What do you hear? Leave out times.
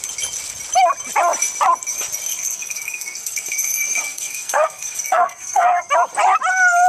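Pack of beagles yipping and baying in short bouts with pauses between them, while nosing the ground for rabbit scent.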